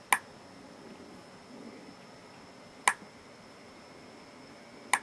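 Three sharp single computer mouse clicks, spaced a few seconds apart, over faint background hiss.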